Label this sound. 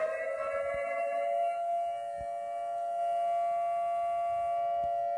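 siren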